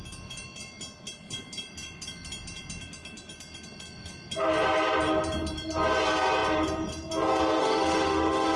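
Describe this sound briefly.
A railroad crossing bell rings.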